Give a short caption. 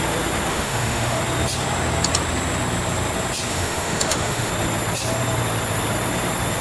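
Steady hiss of heavy rain, with a heavy truck's diesel engine running at low revs beneath it on the steep wet climb.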